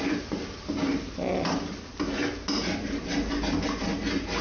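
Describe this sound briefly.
Metal fork scraping and clicking against a black wok while an egg is broken up and stirred into a frying tomato, onion and potato mixture, over a faint sizzle.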